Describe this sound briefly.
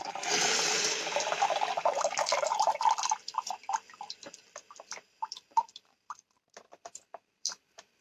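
Leftover water pouring out of a Philips Azur steam iron's tank into a plastic measuring jug.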